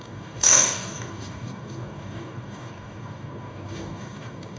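A single sharp metallic clink with a brief ring, about half a second in: a metal spoon striking the stainless steel mixing bowl as it is set down.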